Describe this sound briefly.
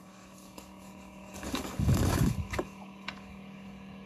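Low, steady background hum broken by a few short rustling, scuffing noises.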